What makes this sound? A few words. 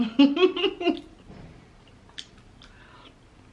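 eating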